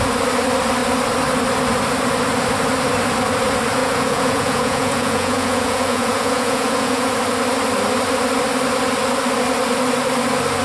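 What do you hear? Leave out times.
A large swarm of honeybees buzzing around a hive entrance: a loud, steady, dense hum of many bees flying at once.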